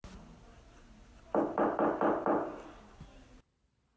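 Four quick knocks on a door, about a quarter second apart, starting about one and a half seconds in.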